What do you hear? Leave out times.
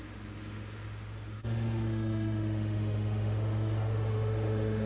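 Ferris ISX 800 zero-turn mower's EFI Kawasaki engine running steadily at mowing speed as the mower drives across the lawn.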